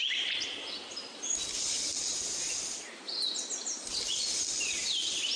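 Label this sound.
cow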